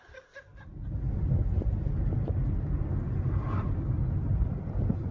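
Steady low rumble of a car heard from inside the cabin, starting about a second in: engine and road noise.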